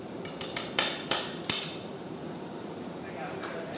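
Sharp knocks on a steel glassblowing pipe, a few light taps and then three hard ones in quick succession about a second in: the pipe is being struck to crack the hot glass vessel off at the line just squeezed in with jacks.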